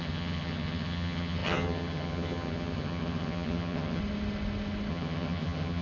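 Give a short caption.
2013 Case 580N backhoe loader's diesel engine idling steadily.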